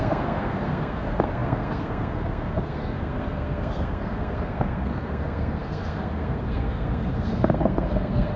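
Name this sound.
traffic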